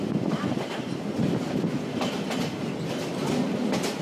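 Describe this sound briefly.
Passenger train of the Yangon Circular Railway running along the line, heard from inside a carriage at an open window: a steady rumble of wheels on track with frequent irregular clatter and knocks from the rails and the rattling carriage.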